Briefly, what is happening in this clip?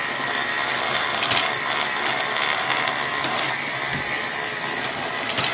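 A K'NEX parts feeder running: plastic gears, rods and connectors turning, driven by one electric motor. A steady whine sits under the mechanism's rattle.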